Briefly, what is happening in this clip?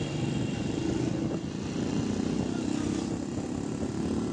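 Celebratory car horns honking in street traffic, over the running engine of the motorcycle carrying the microphone.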